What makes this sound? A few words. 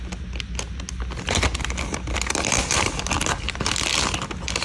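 crinkling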